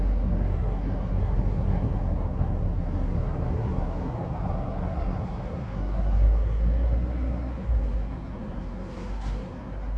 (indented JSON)
{
  "title": "berlin: friedelstraße - the city, the country & me: night traffic",
  "date": "2011-06-03 02:13:00",
  "description": "the city, the country & me: june 3, 2011",
  "latitude": "52.49",
  "longitude": "13.43",
  "altitude": "46",
  "timezone": "Europe/Berlin"
}